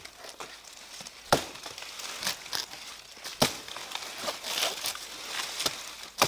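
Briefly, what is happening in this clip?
Machete chopping into a green banana stem.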